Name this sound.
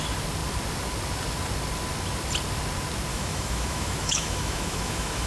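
animal chirp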